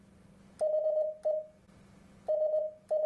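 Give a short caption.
Morse code sidetone from an Elecraft KX3 transceiver: one steady beep keyed in quick runs of short dits, sent in separate groups for all-dit letters such as H, I, S and 5.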